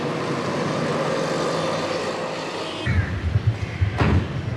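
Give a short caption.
Street traffic with a car engine running.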